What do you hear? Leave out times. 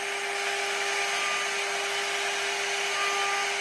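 CNC router spindle running with a steady whine while its small carving bit cuts into a wooden panel, with a constant hiss of cutting wood.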